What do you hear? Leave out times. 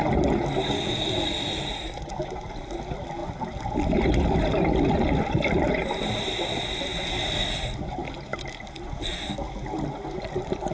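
Scuba regulator breathing underwater: a short hissing inhale through the regulator.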